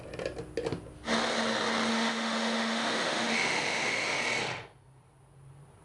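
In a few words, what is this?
food chopper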